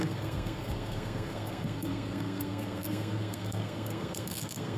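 Scattered small clicks and taps from hand tools and parts being handled during phone repair work: a sharp one just after the start, another about two seconds in, and a quick cluster near the end.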